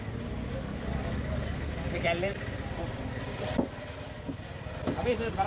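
A steady low engine rumble, like a motor vehicle idling nearby, with voices in the background. There is a single sharp knock about three and a half seconds in.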